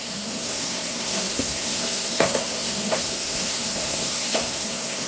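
Vegetables and chicken sizzling in hot oil while being stir-fried in a pan, with a few light knocks of the stirring utensil against the pan.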